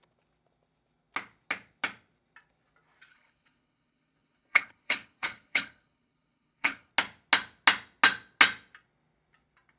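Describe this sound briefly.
Small hammer striking a metal punch held on a shoe heel, driving a pin lift into place.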